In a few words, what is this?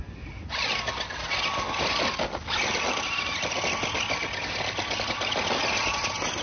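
RC truck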